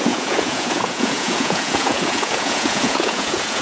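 Several horses wading through shallow lake water, their hooves splashing in a steady, irregular churning.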